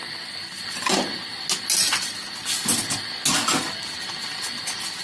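A few scattered knocks and clinks, like kitchen utensils or cookware being handled, the loudest about one and a half seconds in, over a steady low hiss.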